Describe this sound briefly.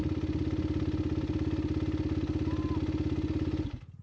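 Enduro dirt bike engine running.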